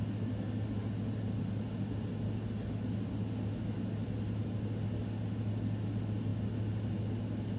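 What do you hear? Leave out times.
A steady low mechanical hum that does not change.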